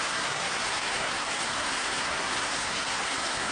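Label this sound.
fountain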